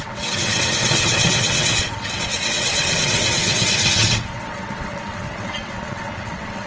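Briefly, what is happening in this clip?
Wood lathe turning a log blank while a gouge cuts into the spinning wood, making bursts of scraping, shaving noise that stop and start, over a steady hum from the lathe.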